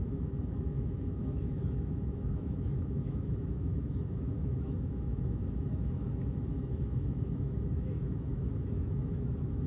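Steady cabin noise inside an Airbus A319-100 on approach: a loud, even rumble of the engines and airflow, with a faint steady hum over it.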